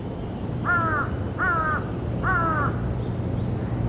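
A Taiwan blue magpie gives three short calls, each dipping in pitch at its end, spaced under a second apart and starting about a second in.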